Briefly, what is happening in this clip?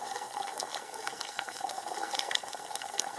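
Underwater reef ambience picked up through a camera housing: a steady, muffled rushing that swells and fades slowly, sprinkled with many sharp, irregular clicks, the crackling of snapping shrimp.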